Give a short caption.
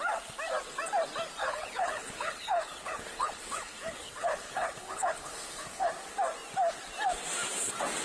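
Hunting dogs giving tongue on a hare's trail.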